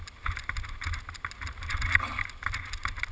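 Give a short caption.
Mountain bike riding downhill on a rocky gravel trail: tyres on loose stones and the bike rattling over bumps in dense, irregular clicks and knocks, with wind buffeting the camera microphone in a steady low rumble.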